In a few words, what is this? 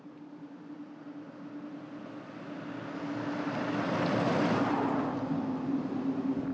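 car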